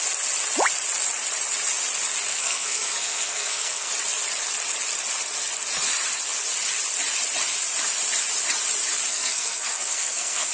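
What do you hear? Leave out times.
Diced paneer, onion and green chilli sizzling steadily in oil in a black kadai.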